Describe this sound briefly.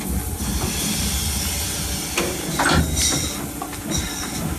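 Steam locomotive letting off steam.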